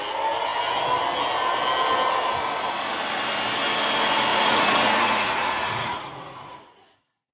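Hair dryer blowing steadily, drying acrylic paint on the rock between coats; it fades out about six and a half seconds in.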